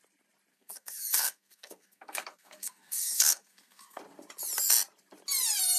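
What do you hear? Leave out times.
Cordless impact driver running screws into pine frame joints.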